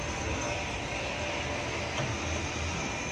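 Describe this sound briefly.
Inside a moving bus: steady engine rumble and road noise, a low wavering drone under a constant hiss.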